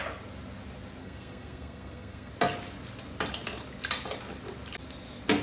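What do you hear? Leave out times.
A metal cooking utensil clanking and scraping against a metal pan as chicken pieces in water are stirred, with about eight sharp clanks spread irregularly.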